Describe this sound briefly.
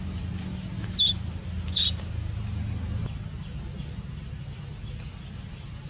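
Short high bird chirps over a steady low hum.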